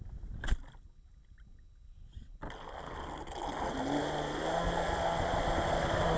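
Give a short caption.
Electric motor of a radio-controlled model boat (1620 kV, 3S battery, 45 mm plastic propeller) whining steadily over the rush of water from its wake.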